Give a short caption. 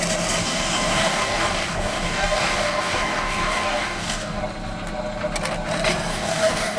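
Steady metal machine hum: a constant low drone with several held tones under a whirring hiss.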